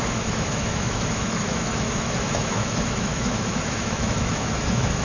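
Continuous ship unloader's vertical conveyor arm running as it draws soybean meal out of a cargo hold: a steady low machine rumble with an even hiss over it.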